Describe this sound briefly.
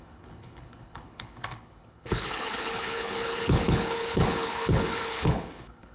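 Small clicks and knocks of a NEMA 6-50 receptacle and its copper wires being handled and pushed into a plastic electrical box.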